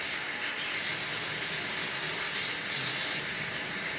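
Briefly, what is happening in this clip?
Steady hissing jet of water from a hose nozzle spraying the removed stainless-steel drum of a top-loading washing machine, with water splashing off the drum and tiled wall.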